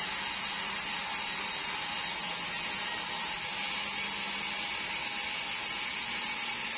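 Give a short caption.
Sawmill bandsaw running steadily while red meranti boards are fed through it, a continuous machine hum with a steady tone.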